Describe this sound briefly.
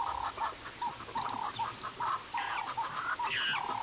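A riverside chorus of frogs calling in quick repeated pulses, mixed with scattered bird calls.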